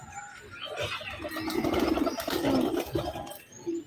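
Domestic pigeons cooing, with one sharp click about halfway through.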